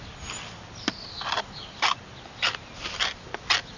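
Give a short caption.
Steel trowel working wet mortar: many sharp clicks and taps of the blade against the plastic bucket as the mortar is stirred and scooped, and several longer scrapes as it is spread onto a concrete pier.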